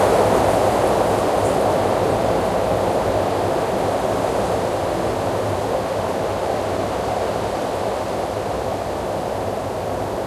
Wind medium to strong gusts in remote countryside (France)
Low mountain wind in secluded location in South of France at night, gusts of wind, almost no other noise, quite clean. A few drops of rain lightly audible.
Recorded with Tascam DR-40 internal microphones
mountain, windy, wind-howling, wind, howling, gusts